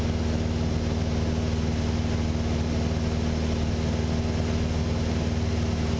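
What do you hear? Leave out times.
Steady drone of a Mooney M20J 201's four-cylinder Lycoming IO-360 engine and propeller in flight, heard inside the cabin: a strong low hum with steady tones above it, unchanging throughout.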